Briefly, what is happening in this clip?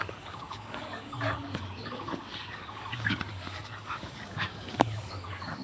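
Two dogs wrestling in a mock fight, giving repeated short, low growls, with scuffling on dry dirt.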